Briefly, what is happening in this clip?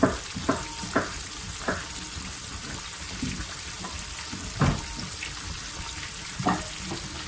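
Flour-breaded chicken pieces frying in hot oil in a pan: a steady sizzle.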